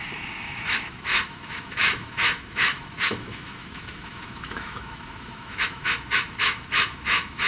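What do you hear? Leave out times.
Pastel pencil scratching on paper in short, quick strokes.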